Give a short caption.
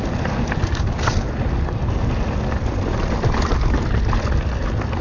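Wind buffeting the microphone during a fast mountain-bike descent, over the knobby tyres rumbling on a dirt trail and the bike rattling and clacking over roots and bumps.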